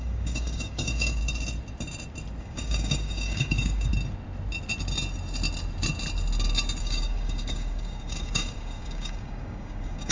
Siilotie, Oulu, Finland - Walking inside a defunct workshop
Walking inside a defunct workshop at nighttime. Stepping on various objects and moving them. Cars moving by on the nearby road. Zoom H5 and LOM Uši Pro microphones.
Pohjois-Pohjanmaa, Manner-Suomi, Suomi, 1 August 2020